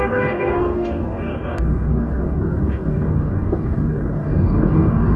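A vehicle horn sounds once for about a second near the start, over the steady low rumble of a city bus engine idling. A thin high beep comes in near the end.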